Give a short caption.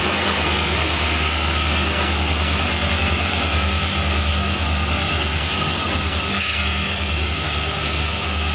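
EMD WDP-4D diesel-electric locomotive's turbocharged two-stroke 16-cylinder engine under load as it accelerates, with a loud jet-like turbocharger whine.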